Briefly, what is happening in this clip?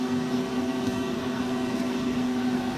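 Steady electrical hum of a powered-up Femco Durga 25-E CNC turning center standing at idle, its motors and electrics running with the spindle stopped.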